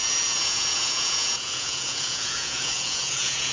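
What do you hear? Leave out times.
Dental drill whining, its thin high pitch gliding up and down, over the steady hiss of surgical suction.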